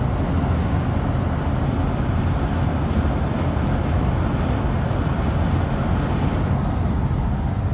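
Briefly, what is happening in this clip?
Steady road and engine noise of a car driving at highway speed, heard from inside the cabin, with a deep rumble underneath.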